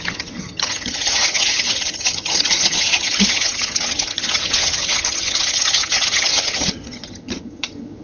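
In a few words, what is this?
plastic bag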